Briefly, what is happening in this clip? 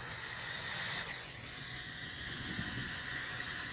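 TurboTorch brazing torch flame burning with a loud, steady hiss while it heats a copper water pipe joint being brazed with filler rod.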